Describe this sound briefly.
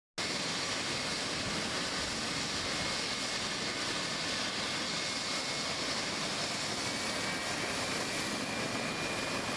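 Medical helicopter running on the ground: a loud, steady rush of turbine and rotor noise with a thin high whine that rises slightly in pitch.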